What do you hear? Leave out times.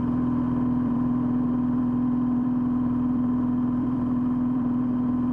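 Vehicle engine running steadily at a nearly constant pitch.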